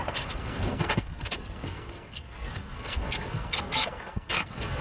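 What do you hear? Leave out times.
Irregular knocks, taps and clatter of particleboard cabinet panels being handled and fastened together.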